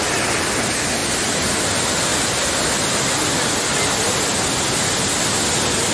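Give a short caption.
Steady rush of the Kapila Theertham waterfall in heavy flow, with floodwater running fast down a stone channel.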